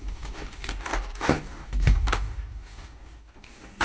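Cardboard trading-card hobby box being opened and its foil-wrapped packs handled and set down on a table: a run of short crinkly rustles and light clicks, with a louder knock near the end.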